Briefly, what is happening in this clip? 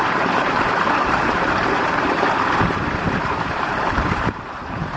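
Water gushing from a water motor's outlet pipe and splashing into a brick tank.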